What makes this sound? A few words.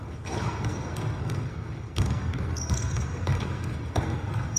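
basketball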